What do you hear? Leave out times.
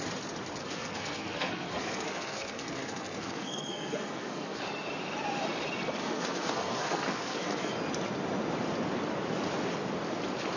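Sea rushing and breaking along the bow of a sailing brig under way in strong wind: a steady hiss of water and spray.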